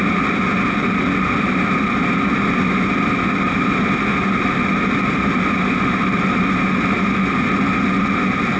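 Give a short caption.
Cessna 208B Grand Caravan's Pratt & Whitney PT6A turboprop and propeller running steadily in flight, heard inside the cockpit: an unchanging low propeller hum with a steady turbine whine above it.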